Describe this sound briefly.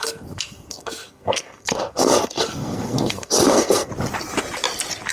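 Close-miked eating: noodles slurped up in long noisy bursts, with chewing and crunchy bites in between, irregular throughout.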